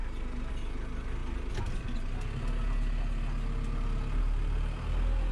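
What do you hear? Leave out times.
New Holland tractor's diesel engine running steadily under work.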